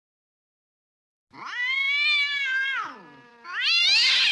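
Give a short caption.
Cats fighting, caterwauling: two long, wavering yowls that dip low in pitch and rise again.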